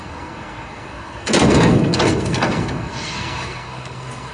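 A metal garden gate slamming shut about one and a half seconds in: one heavy bang that rings on and fades over a second or so.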